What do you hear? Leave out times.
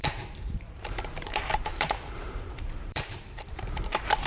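Airsoft gunfire: sharp clicks in quick groups of two to five.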